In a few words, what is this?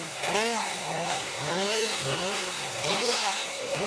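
chainsaw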